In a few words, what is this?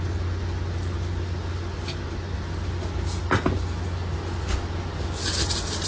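pepper grinder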